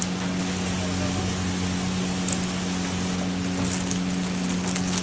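Electric motor of a kitchen machine running steadily with a constant low hum.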